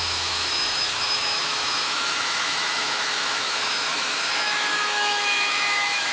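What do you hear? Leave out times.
Compact hand-held router running at high speed with a bearing-guided radius bit, cutting a rounded edge along a high-density polyethylene board. A steady high whine over the hiss of the cut, its pitch sagging slightly and recovering a few times as the bit takes load.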